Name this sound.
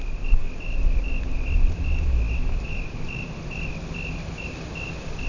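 cricket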